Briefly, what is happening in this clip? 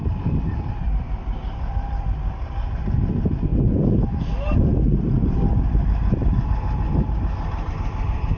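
Hyundai D8AV diesel truck engine idling steadily with a low, even rumble.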